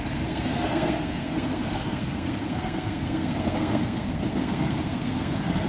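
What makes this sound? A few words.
freight train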